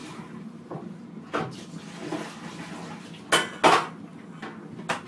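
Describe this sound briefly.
Water pouring from a metal saucepan into a glass jug.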